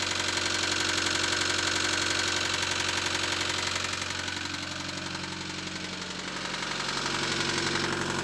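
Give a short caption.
Land Rover 200Tdi 2.5-litre four-cylinder turbo-diesel engine idling steadily at tick-over. The owner is hunting a knock that he says is definitely engine related but cannot place, and that he says hardly shows at tick-over.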